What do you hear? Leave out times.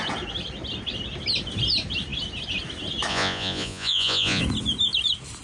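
A crowd of baby chicks peeping constantly in rapid, high-pitched peeps.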